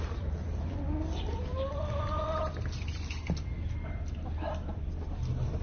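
A chicken calls once, a rising cry lasting about a second and a half. Noodles are slurped from bowls, loudest about three seconds in.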